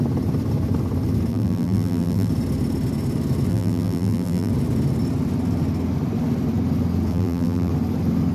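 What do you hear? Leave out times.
Light helicopter's engine and rotor heard from inside the cabin: a loud, steady drone with a deep hum.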